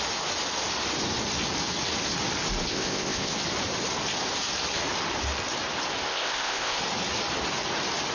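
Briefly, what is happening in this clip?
Small sea waves breaking and washing up a sandy, pebbly shore: a steady hiss of surf that swells and eases slowly.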